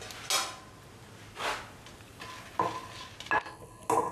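Dry shrimp and red chillies being stirred and sautéed in a hot pan: a dry swish of the spatula about once a second, with a few sharp clinks of utensil against pan in the second half that ring briefly.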